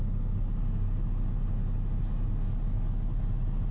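Motor vehicle engine running with a steady low rumble, heard from inside the vehicle.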